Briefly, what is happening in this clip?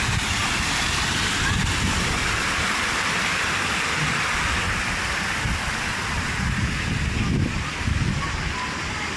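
Water pouring from an artificial rock waterfall into a swimming pool and running along a shallow channel: a steady rush of falling and flowing water, with irregular low rumbles underneath.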